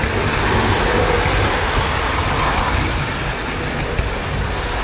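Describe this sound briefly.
Model trains running on the track.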